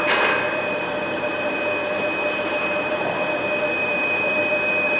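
Kitchen ventilation fan running with a steady hum and a high whine, over the hiss of a pan simmering. One light knock sounds just after the start.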